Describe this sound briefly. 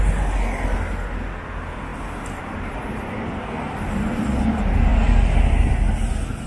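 City street traffic: vehicle engines running low and steady.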